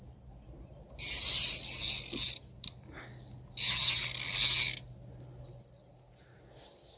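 Spinning reel's drag buzzing as a hooked fish pulls line off against it, in two bursts of about a second each.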